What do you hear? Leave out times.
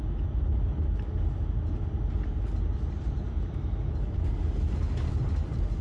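Running noise inside a moving railjet passenger coach: a steady low rumble.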